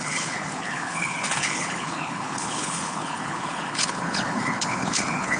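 Outdoor garden ambience: a steady background hiss with faint short bird chirps, and a few light clicks in the last two seconds.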